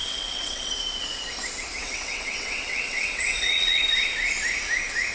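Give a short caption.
Rainforest ambience: several birds calling over a steady, high insect drone.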